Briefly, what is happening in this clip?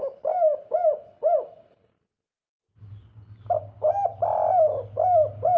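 Spotted dove (tekukur) cooing: three phrases of its rolling call, each a quick string of short arched notes, the call type that Indonesian dove keepers call 'kuk 3'.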